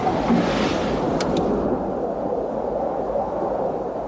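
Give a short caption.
Steady drone of a single-engine light aircraft heard from inside its cabin.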